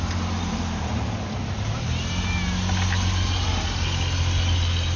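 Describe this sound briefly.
Kittens meowing faintly a few times over a steady low rumble.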